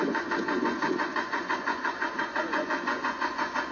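Excavator at work: its engine running under a rapid, even mechanical clatter of about six or seven knocks a second.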